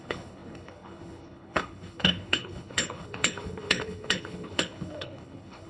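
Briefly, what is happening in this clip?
Wooden rolling pin rolling out roti dough on a round wooden board, knocking and clacking against the board.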